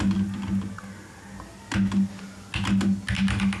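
Typing on a computer keyboard: short runs of keystrokes, a pause of over a second, then a quicker run of keys.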